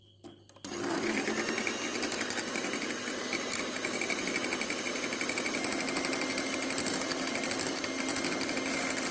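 Electric hand mixer switching on about half a second in, its motor running steadily at a constant pitch as the twin wire beaters whip an egg mixture in a glass bowl.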